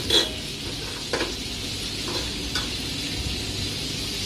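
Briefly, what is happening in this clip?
Tofu cubes deep-frying in hot oil in a wok, a steady sizzle as they cook until crisp.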